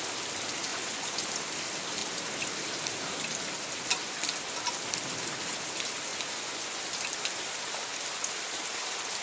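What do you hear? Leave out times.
Steady rain falling, an even hiss with many separate drops tapping sharply close by.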